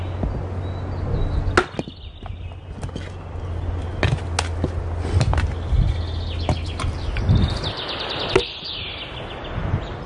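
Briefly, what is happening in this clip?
Small hatchet striking and splitting a block of wood.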